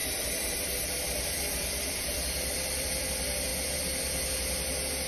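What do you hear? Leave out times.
Zanussi ZWF16070W1 front-loading washing machine on its spin cycle: a high motor whine climbs slowly as the drum speeds up.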